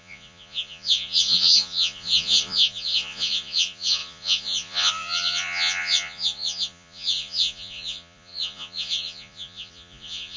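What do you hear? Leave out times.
Young chicks peeping: a continuous run of rapid, high-pitched peeps.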